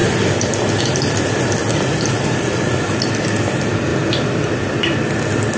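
Battered hake fillets frying in hot oil in a pan over low heat: a steady sizzle with scattered small crackles and pops.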